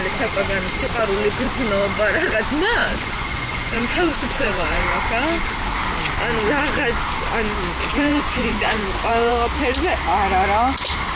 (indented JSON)
{
  "title": "Unnamed Road, Tbilisi, Georgia - Evening at Lisi Lake",
  "date": "2018-10-13 18:50:00",
  "description": "Late evening at Lisi Lake far from noises of Tbilisi. Path around the lake is the favorite place of local people for walking, jogging and cycling. Passerby tells about unhappy love and freedom, warm wind rustles dry leaves, bicycle passes, crickets chirping.",
  "latitude": "41.75",
  "longitude": "44.73",
  "altitude": "632",
  "timezone": "Asia/Tbilisi"
}